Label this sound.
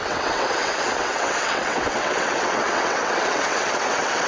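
fountain firework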